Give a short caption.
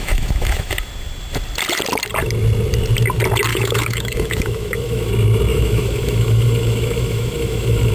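A camera plunged under the sea surface.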